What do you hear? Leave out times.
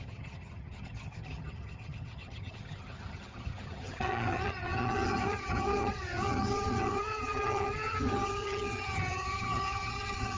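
Masking tape being handled and pressed on with rubbing and crinkling.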